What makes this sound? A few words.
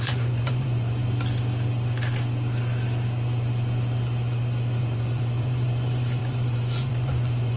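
tape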